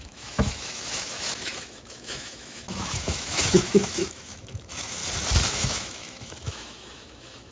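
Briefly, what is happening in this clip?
Plastic bags rustling and crinkling as bagged cobs of boiled corn are handled, in uneven swells.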